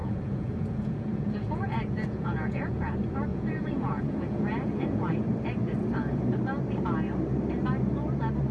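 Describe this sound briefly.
Saab 340B+ turboprop engine and propeller running, heard from inside the cabin.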